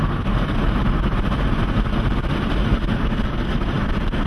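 Steady road and engine noise of a moving vehicle, heard inside the cabin.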